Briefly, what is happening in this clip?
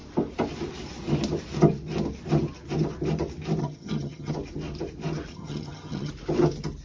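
Small irregular clicks, taps and knocks of a screwdriver and gloved hands working on parts inside an open gas boiler.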